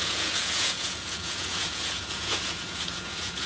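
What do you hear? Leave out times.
Plastic wrapping crinkling and rustling as a glass-topped gas hob is handled in its bag.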